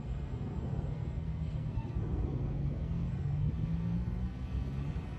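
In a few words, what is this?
jet airliner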